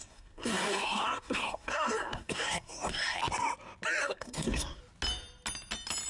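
A male voice spluttering, coughing and choking on soup, then a thump and a run of metallic clinks as a thrown spoon clatters.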